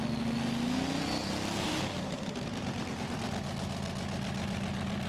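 One of the Money Pit 2's twin Allison V12 aircraft engines running on its own shortly after starting, with the second engine not yet fired. It is revved, rising in pitch for about two seconds, then drops back to a steady idle.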